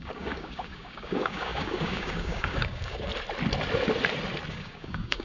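A small hooked fish splashing and thrashing at the water's surface near the bank as it is reeled in, in a run of irregular splashes. Wind rumbles on the microphone underneath.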